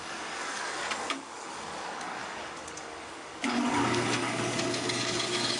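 Delta bandsaw's electric motor switched on a little past halfway, then running with a steady hum; before that, a few handling clicks and a sharp knock about a second in.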